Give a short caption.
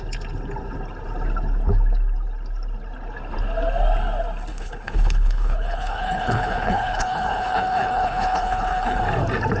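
Electric motor of a diver propulsion vehicle (underwater scooter) whining underwater over a low rumble.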